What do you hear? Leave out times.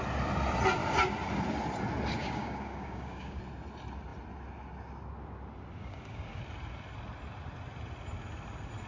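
Interstate highway traffic with tractor-trailers passing, tyre and engine noise swelling and fading over a steady low rumble.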